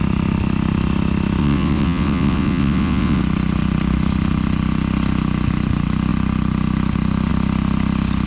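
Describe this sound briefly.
An engine running steadily at a constant speed, with no change in pitch.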